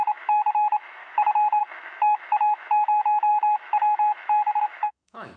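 Morse-code-style signal: a single loud beep keyed on and off in short and long pulses over a radio-like hiss. It stops shortly before the end.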